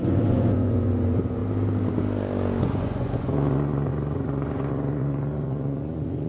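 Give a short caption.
Motorcycle engines accelerating and shifting gear as the bikes ride past one after another through bends.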